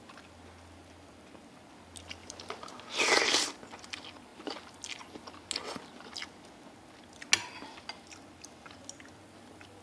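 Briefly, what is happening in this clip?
A person chewing and biting while eating a bowl of noodle soup with shrimp.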